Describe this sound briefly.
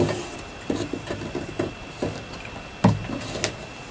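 Thin bent wooden strip knocking and clicking against a small wooden frame as it is handled and pressed into place.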